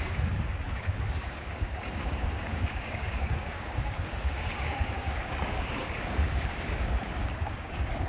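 Small waves washing and lapping against shoreline rocks, with wind rumbling on the microphone.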